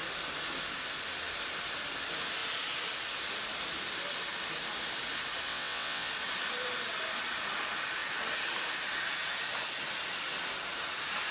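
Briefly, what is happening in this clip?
Four oxy-fuel flame cutting torches on a gantry CNC cutting machine hissing steadily as they cut 10 mm carbon steel plate.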